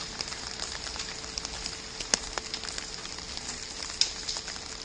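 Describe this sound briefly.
Light rain pattering and hissing, with scattered sharp ticks of drops and a steady faint hum underneath.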